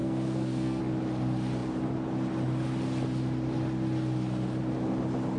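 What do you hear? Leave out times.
Boat's outboard motor running at a steady pitch, pushing upstream through river rapids, with water rushing past the hull.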